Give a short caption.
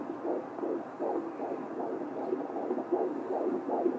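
Fetal Doppler picking up the heartbeats of twins at 14 weeks 6 days of pregnancy, with both hearts heard at once.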